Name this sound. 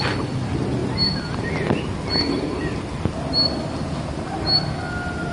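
chirp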